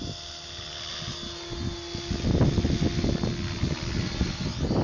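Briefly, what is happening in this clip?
Radio-controlled model helicopter flying: a steady, high-pitched whine from its motor and spinning rotors.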